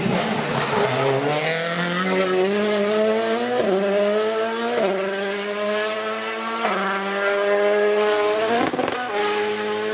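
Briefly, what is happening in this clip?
Toyota Yaris GR Rally1's 1.6-litre turbocharged four-cylinder engine driven hard, revs climbing again and again and dropping at quick gear changes.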